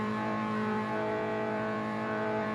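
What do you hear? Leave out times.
Polaris RZR Pro R four-cylinder engine, breathing through an aftermarket RPM header and a 3-inch straight-through muffler, running under load on a Superflow 902S engine dyno during a power run. Its engine speed climbs slowly from about 6,500 toward 7,000 rpm.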